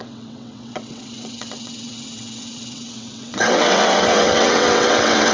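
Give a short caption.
OS .61 FSR two-stroke glow engine being started.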